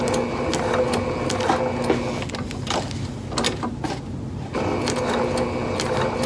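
Electric sewing machine stitching slowly through a cork overlay and cotton fabric, a steady motor hum with the regular tapping of the needle. The machine stops about two and a half seconds in and starts stitching again about two seconds later.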